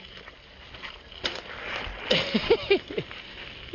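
Mountain bike rolling down a rocky dirt trail: a steady rumble and rattle with a few sharp knocks from the rough ground. About two seconds in, several short pitched sounds rise and fall.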